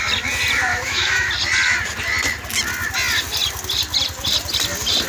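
Crows cawing repeatedly, with a sharp click about two seconds in and a faint low rhythmic rumble underneath.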